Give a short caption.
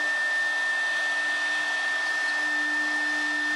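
CNC router's high-speed spindle running with a steady high whine as its cutter carves a pattern into a wood panel. A lower hum underneath drops out briefly a few times as the cut goes on.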